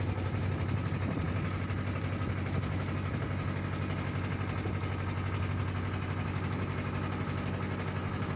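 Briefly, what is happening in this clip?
A river boat's engine running steadily at close range, a loud even drone with a rapid beat.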